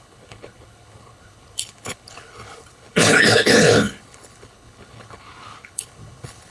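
A man clearing his throat and coughing: one harsh, loud burst of a few quick pulses lasting about a second, midway through. There are faint single clicks before and after it.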